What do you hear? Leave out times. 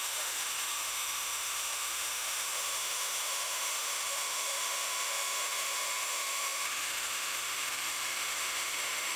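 Cordless DeWalt jigsaw cutting sheet metal, running steadily.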